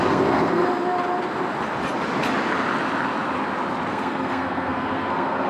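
Bombardier Flexity 2 tram running on its tracks: a loud, steady noise of wheels and drive, with a short faint whine about half a second in.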